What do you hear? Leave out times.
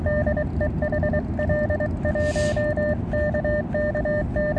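Morse code sidetone from an Elecraft KX2 transceiver as its paddle key is worked.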